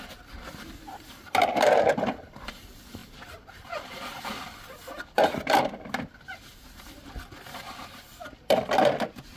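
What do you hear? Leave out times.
Intermittent knocks and clatters at a low level.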